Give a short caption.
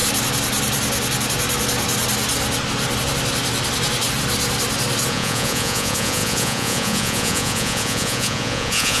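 Hand sanding with a fine K-grit abrasive sheet on a sanding block, stroked rapidly back and forth over primer on a small plastic model hood, making a steady dry scratching rub.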